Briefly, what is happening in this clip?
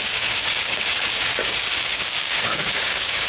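Dry-aged steaks and onion slices sizzling steadily on a hot griddle pan, with a few sharp clicks of metal tongs against the pan as the meat is turned.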